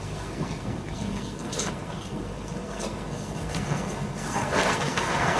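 Whippet puppy eating from a bowl: small clicks and ticks of mouth and tongue against the dish. Near the end comes a louder scuffing rustle lasting about a second and a half.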